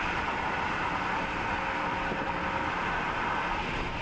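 Wind and tyre noise rushing in through an open window of a moving car: a loud, steady rush.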